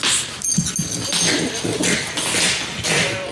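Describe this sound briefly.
Two French Bulldogs play-fighting: a string of short, irregular dog vocal noises and scuffling as they wrestle.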